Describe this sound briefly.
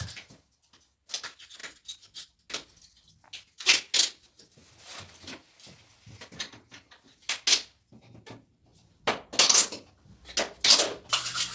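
Tiling work.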